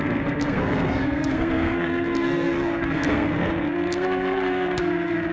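Storm 4v2 quadcopter's electric motors and propellers whining steadily in flight, several close tones weaving slightly up and down as the throttle shifts.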